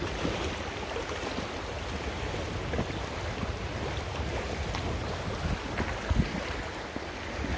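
Fast-flowing river water rushing around an inflatable kayak, with wind buffeting the microphone as a low rumble. A couple of louder splashes stand out about six seconds in.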